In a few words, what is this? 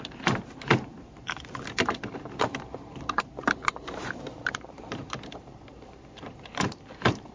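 gear knob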